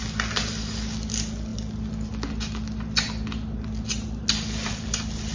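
Cooked blue crab being picked apart and eaten with plastic-gloved hands: scattered short cracks and clicks of shell and crinkling of the plastic gloves, over a steady low hum.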